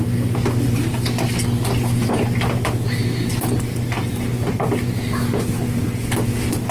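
Hands kneading and stirring wet slime in a plastic tub: scattered small sticky clicks and squelches at an uneven pace, the sharpest a little over two seconds in. A steady low hum runs underneath.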